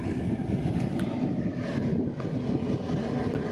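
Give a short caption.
Passenger ferry's engines running with a steady rumble as it pulls into the harbour to dock.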